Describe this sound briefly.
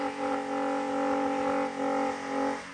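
Toyota Tacoma pickup's engine revving hard under load as the truck ploughs through deep snow.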